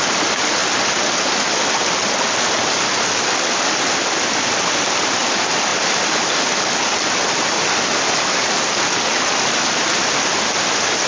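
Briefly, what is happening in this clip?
Shallow mountain stream running over boulders and small rapids: a steady rush of water.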